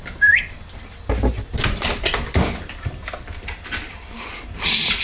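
A short rising whistle, then a few scattered knocks and scuffs as a small terrier climbs up onto a window sill, with a brief rustle near the end.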